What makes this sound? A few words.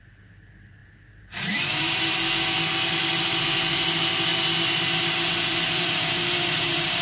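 drone motors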